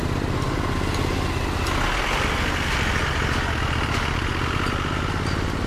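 Suzuki V-Strom motorcycle engine running steadily at low speed, heard from the rider's seat, with a wider noisy rush that swells in the middle.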